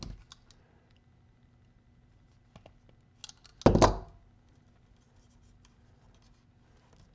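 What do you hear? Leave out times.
Small handling noises of thin wires and little plastic insulation-displacement connectors being worked by hand: scattered scratches and clicks.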